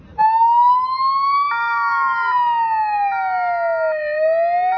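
Ambulance siren: a slow wail rising and falling in pitch, overlaid with a two-tone hi-lo pattern that switches about once a second. It cuts in suddenly just under half a second in.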